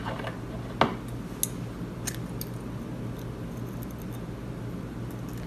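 A few faint clicks and ticks from tools and materials being handled at a fly-tying vise, the sharpest one at the start and another about a second later, over a steady low hum.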